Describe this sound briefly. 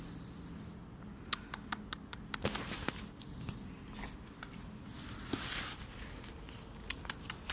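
Korat cat meowing.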